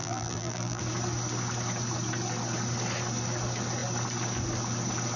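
Chicken liver, gizzards and cauliflower simmering in broth in a wok on the stove: a steady watery hiss over a constant low hum.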